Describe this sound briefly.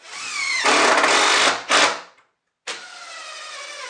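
Cordless drill driving screws into timber mezzanine joists: a few quick trigger blips.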